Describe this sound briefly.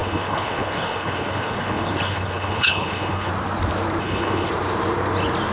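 Six short, sharp bird chirps at irregular intervals over a steady high-pitched insect buzz.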